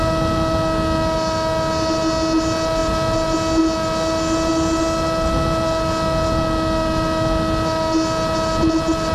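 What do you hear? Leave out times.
Electric FPV wing's motor and propeller whining at a steady, unchanging pitch, with wind rushing over the onboard microphone; the whine swells briefly now and then.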